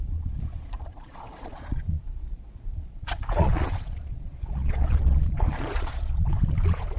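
Wheel slingshot fishing spear shot into shallow water: a sharp snap about three seconds in, then a splash, then more splashing and sloshing of water. Wind rumbles on the microphone.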